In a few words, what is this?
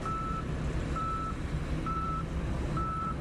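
backup alarm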